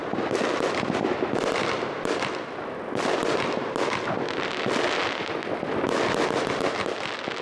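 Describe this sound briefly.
Fireworks going off in a long, dense barrage.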